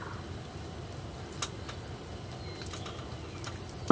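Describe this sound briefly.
Wild turkey calling faintly in the distance over a low steady outdoor rumble, with a few sharp clicks.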